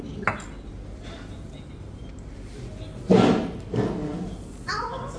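Brief, indistinct voices, the loudest about three seconds in, with a light click of a plastic spoon against a steel soup bowl early on.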